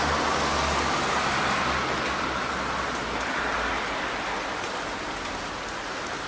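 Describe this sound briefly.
Steady rain on a wet city street with car traffic.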